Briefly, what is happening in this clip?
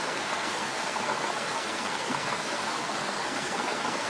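Forest stream rushing over rocks: a steady, unbroken wash of running water.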